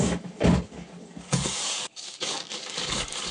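Plastic mailing bag of a parcel being handled and torn open: a couple of knocks early on, then a short rasp and a run of crinkling, crackling plastic.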